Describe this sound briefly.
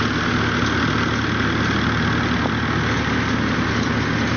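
Tractor engine running steadily while pulling a hay rake.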